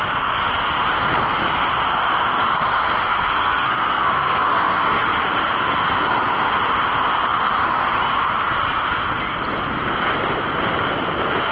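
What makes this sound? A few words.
wind noise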